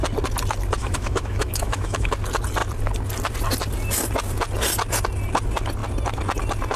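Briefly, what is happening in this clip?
Close-miked eating sounds: wet, clicking chewing of grilled enoki mushroom rolls, a rapid run of quick mouth clicks and squelches, over a steady low hum.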